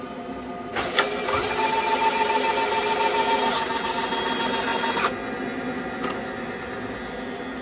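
TBK-288 phone screen separator: a sharp click, then its motor runs for about four seconds with a whirring, printer-like whine that shifts pitch partway and stops abruptly, followed by a softer click.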